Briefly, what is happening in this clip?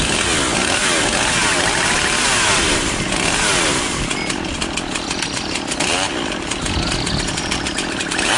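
Chainsaw engines running and cutting, the pitch rising and falling as they rev.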